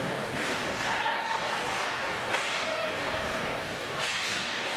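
Ice hockey play: a few sharp cracks of sticks on the puck and skates scraping the ice, over the steady din of the rink with players and spectators shouting.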